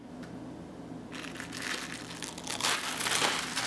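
Clear plastic film being peeled back off a frozen-dinner tray, crinkling. It starts about a second in and is loudest near the end.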